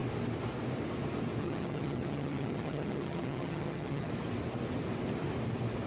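A swollen, muddy river rushing fast past rocks and a wading man's legs: a steady, loud wash of turbulent floodwater. The river is rising after rain.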